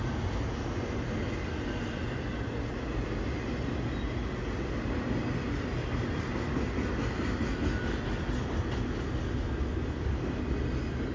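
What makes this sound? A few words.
freight train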